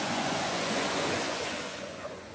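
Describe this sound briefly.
Surf on a beach.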